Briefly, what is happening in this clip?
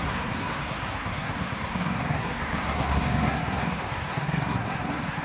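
Road traffic, vehicle engines running and passing.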